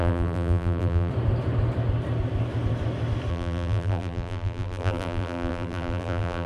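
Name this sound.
travelift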